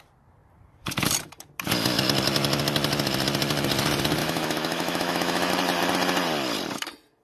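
Small two-stroke engine of a Mantis tiller test-started on fuel put into the carburetor throat: a short burst about a second in, then it catches and runs steadily for about five seconds before winding down and stopping. The run confirms spark and compression, and the engine sounds very healthy.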